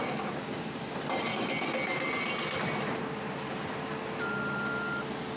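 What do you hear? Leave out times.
Surf washing on a beach.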